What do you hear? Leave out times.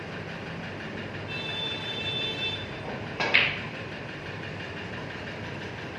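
Snooker balls clicking.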